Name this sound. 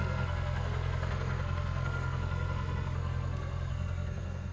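diesel engine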